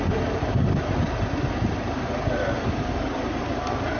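A steady low rumble, like a running engine or ventilation unit, with a few low thumps a little under a second in.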